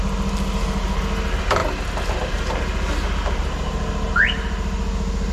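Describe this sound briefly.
Engine-driven high-pressure drain jetter running with a steady low hum.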